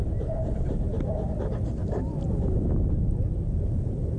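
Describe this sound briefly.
Husky panting right against the microphone, over a heavy low rumble on the mic.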